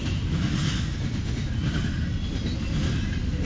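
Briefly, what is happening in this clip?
Freight train rolling past: a steady low rumble of the cars, with the wheels clacking again and again over the track.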